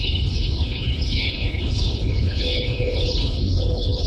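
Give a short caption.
Many small birds chirping and twittering in a busy morning chorus, over a steady low city rumble.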